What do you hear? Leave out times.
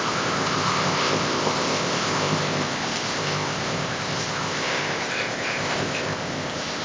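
A steady rush of wind on the microphone and of river water, under a low, steady hum that fades and returns: the engine of the passing CSL Niagara, a 222 m bulk carrier.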